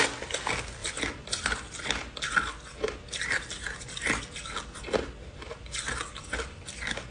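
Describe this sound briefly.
Crushed ice being bitten and chewed close to a lapel microphone: dense, irregular crunching, one bite after another.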